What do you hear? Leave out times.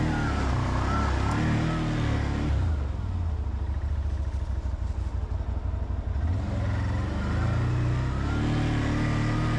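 ODES 650 ATV engine running under way, its pitch rising and falling with the throttle.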